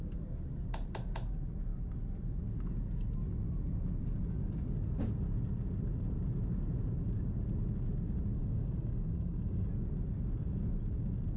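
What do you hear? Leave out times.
Inside the cabin of an Airbus A340-600 on its takeoff run.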